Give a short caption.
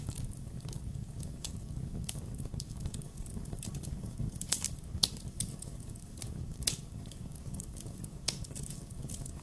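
Wood fire burning in a fireplace: irregular sharp crackles and pops over a low, steady rumble, with a few louder pops along the way.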